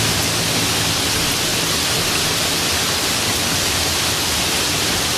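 Steady, even hiss of falling water from a waterfall.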